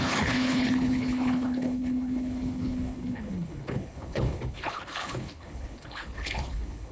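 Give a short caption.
Radio-controlled carp bait boat's electric motors whining steadily, two tones getting louder as it runs on the water.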